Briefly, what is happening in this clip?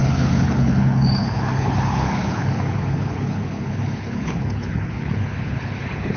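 Road traffic.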